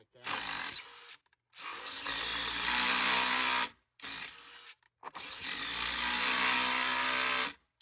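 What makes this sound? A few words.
impact driver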